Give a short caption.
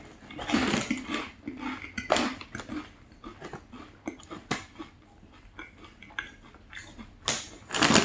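Close-up crunching and chewing of a crisp puffed yucca-starch snack (biscoito de polvilho), in irregular bursts that thin out.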